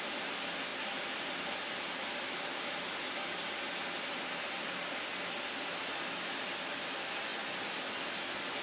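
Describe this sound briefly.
CNC milling of a tough-pitch copper electrode with a two-flute DLC-coated carbide ball end mill (OSG AE-LNBD-N R1) spinning at 16,800 rpm, semi-finishing by contouring. The sound is an even, high hiss with faint steady tones beneath it.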